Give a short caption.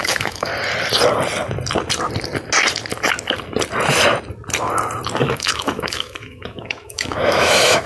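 Close-up eating sounds of a person biting and chewing spicy pickled pork trotter off the bone: irregular sharp crunches and clicks between stretches of wet chewing.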